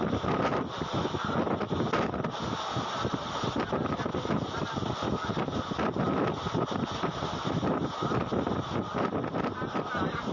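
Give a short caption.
Express passenger train running at high speed, heard from an open coach doorway: a steady rumble with irregular clatter of wheels on rails, and wind buffeting the microphone.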